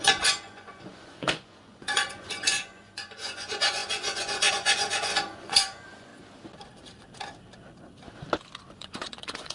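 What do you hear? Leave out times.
Hand tapping a 6BA thread in a mild steel band with a tap wrench.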